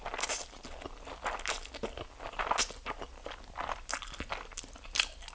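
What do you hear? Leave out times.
Close-up eating sounds of spicy instant ramen noodles being slurped and chewed: a steady run of short wet smacks, clicks and slurps.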